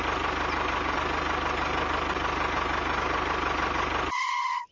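Tractor engine running steadily with a rapid, even low pulse, cutting off suddenly about four seconds in. A brief high beep follows, then it goes quiet.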